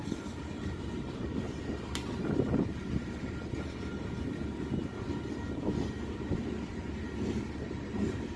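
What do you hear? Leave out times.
Freight train of open-top coal cars rolling past.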